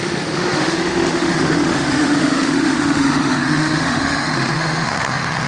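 A pack of motocross bikes racing on sand, several engines at high revs together. Their overlapping notes waver as the riders work the throttle.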